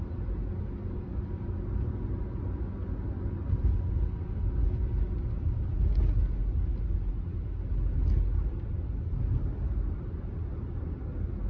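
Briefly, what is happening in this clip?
Car driving, heard from inside the cabin: a steady low rumble of tyre, road and engine noise, with a few faint clicks.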